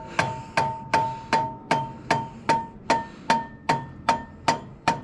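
A hammer tapping on metal in a steady rhythm, about two and a half blows a second, each blow leaving a short metallic ring.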